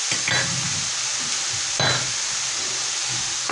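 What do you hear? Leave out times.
Chopped onion, garlic and tomato sizzling steadily in oil in a non-stick frying pan while a wooden spoon stirs them, knocking and scraping against the pan at irregular moments.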